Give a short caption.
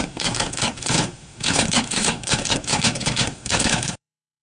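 Typewriter typing.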